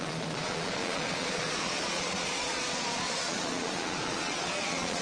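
A field of dirt-track modified race cars running at full throttle, their V8 engines overlapping in many rising and falling pitches as they power around the track. Very loud and unbroken.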